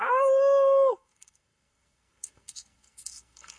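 A single loud, high, steady cry lasting about a second, rising into its pitch and dropping at the end. Near the end come faint clicks of wet stones being handled.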